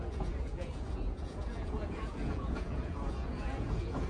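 Heard from inside the cabin, the 1925 Pacific Electric 717 streetcar is rolling along the track, making a steady low rumble from its wheels and running gear. Passengers are chatting over it.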